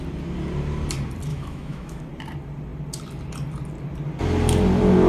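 Wet chewing and mouth sounds of a person eating boiled chicken, with small scattered clicks of the lips and teeth. About four seconds in, a louder steady low drone sets in under it.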